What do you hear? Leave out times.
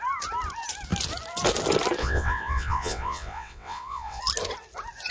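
Coyotes howling and yipping, several wavering high voices overlapping in a chorus.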